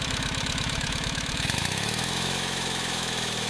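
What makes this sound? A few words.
lawn tractor engine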